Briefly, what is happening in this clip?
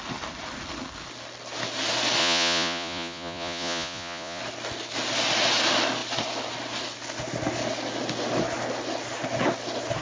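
Yellow sponge soaked in thick soap lather, squeezed and kneaded by hand.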